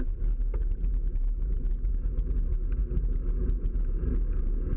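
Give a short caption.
Wind buffeting the microphone of a handlebar-mounted camera, with tyre and road noise, as a road bike rides off from a standstill.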